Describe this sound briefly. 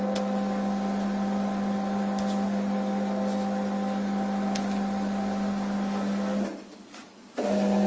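Conveyor belt of a QMAX NF-1 needle detector running with a steady motor hum.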